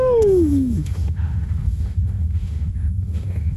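A single loud animal call that slides steadily down in pitch over about a second, near the start, over a steady low rumble.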